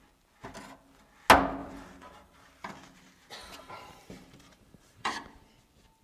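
Hand tool knocking and scraping against the inside of a steel fender skirt as it is worked loose from the car body: about six irregular knocks, the loudest about a second in, after which the metal panel rings briefly.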